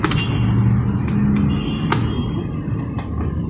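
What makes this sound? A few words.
screwdriver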